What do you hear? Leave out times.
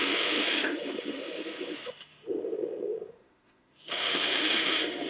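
A man drawing on and blowing out vapor from a rebuildable tank atomizer with its airflow wide open.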